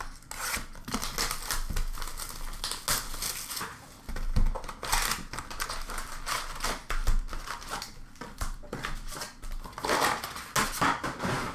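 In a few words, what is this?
card pack wrapper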